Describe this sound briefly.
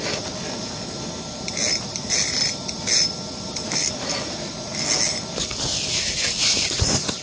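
A fishing reel cranked in short spurts, giving a quick clicking whir several times with pauses between, as a hooked lake trout is reeled up toward the ice hole.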